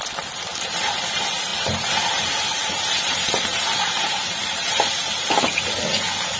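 Chopped onions, tomatoes and ginger-garlic paste sizzling in hot oil in a pan while a spatula stirs them, with a few short scrapes and knocks of the spatula against the pan. The sizzle grows a little louder about half a second in as the paste is mixed in.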